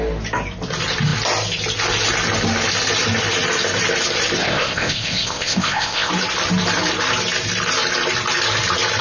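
Tap water running and splashing into a plastic basin in a steel sink as fresh fish are rinsed by hand, with one sharp knock about a second in.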